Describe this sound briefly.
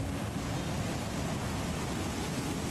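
Ocean surf breaking on the shore: a steady, loud rush of waves.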